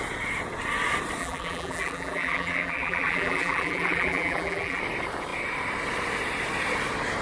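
Steady city background drone: a constant noisy rumble with no single sound standing out.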